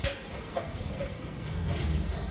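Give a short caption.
Wind gusting over the microphone in a steady low rumble, with short bird chirps and calls scattered throughout.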